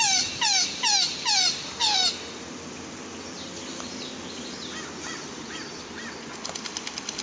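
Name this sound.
goose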